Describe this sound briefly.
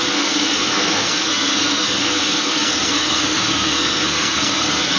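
Band sawmill running steadily, its blade sawing lengthwise through a teak log.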